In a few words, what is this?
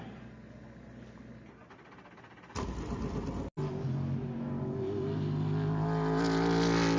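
race car engine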